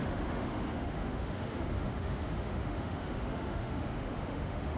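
Muddy storm runoff rushing down a rocky ravine bed after heavy rain, a steady, unbroken noise of flowing water.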